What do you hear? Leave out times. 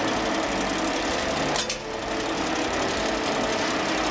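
MT5250 electric noodle making machine running, its rollers, noodle cutter and chain-driven hanging rack turning with a steady, fast mechanical rattle.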